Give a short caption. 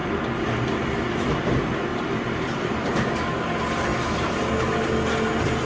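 Office colour photocopier making a one-page full-colour copy.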